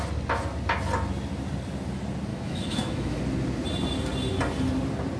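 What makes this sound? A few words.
tool tapping metal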